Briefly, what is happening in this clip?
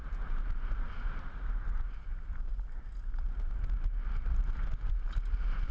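Wind rushing over a helmet-mounted camera microphone as a downhill mountain bike runs fast down a dirt trail. Steady tyre noise on the dirt, with scattered clicks and knocks from the bike over rough ground.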